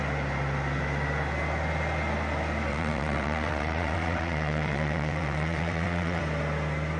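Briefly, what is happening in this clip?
Yanmar EF494T tractor's diesel engine running steadily under load as it pulls a rotary tiller through a flooded rice paddy.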